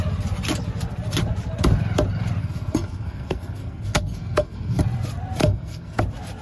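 Long fish knife chopping through small fish on a wooden chopping block: about a dozen sharp thwacks at an uneven pace, roughly two a second, over a low steady rumble.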